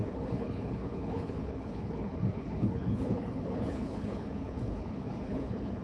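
Running sound of a renewed Tokyo Metro 9000 series train with a full-SiC VVVF inverter: a steady rumble of wheels and traction gear on the track, with a few sharper knocks in the first half.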